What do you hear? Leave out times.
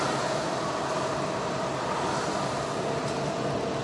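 Steady engine and tyre noise of a car driving in traffic, heard inside the cabin.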